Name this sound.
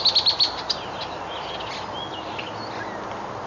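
bird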